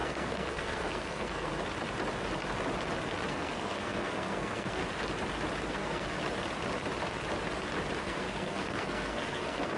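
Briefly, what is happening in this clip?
Steady rain recording, an even hiss that holds the same level throughout, used as the cover sound of a subliminal affirmations track.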